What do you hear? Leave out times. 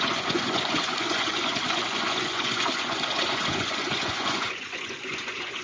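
Spring water trickling and splashing as it runs out of a pipe onto stones and a shallow pool.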